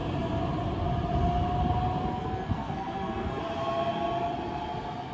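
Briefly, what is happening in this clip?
Red DB Regio electric multiple unit, a Bombardier Talent 2, pulling away from the station. Its traction motors give a whine that rises slowly in pitch as it gathers speed, over a steady rumble of wheels on rail.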